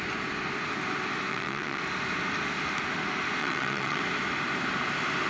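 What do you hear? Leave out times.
Valtra tractor's diesel engine working steadily under load as it pulls a four-furrow plough through the soil. It gets gradually louder.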